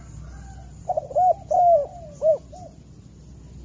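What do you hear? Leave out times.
Spotted dove cooing.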